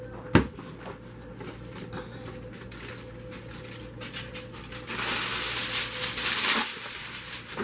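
Aluminum foil rustling and crinkling as it is handled and pressed over a glass baking dish, loud from about halfway in, after a single knock about half a second in.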